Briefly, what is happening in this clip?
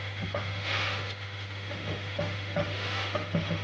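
Wooden spatula stirring potato chunks through spinach in an aluminium pot, scraping the pot in repeated strokes with several sharp knocks against its side. Frying food sizzles underneath.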